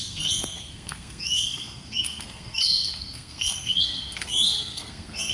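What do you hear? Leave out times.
A bird calling over and over, about ten high calls.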